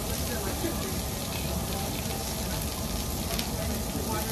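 Meat sizzling steadily on a tabletop Korean barbecue grill.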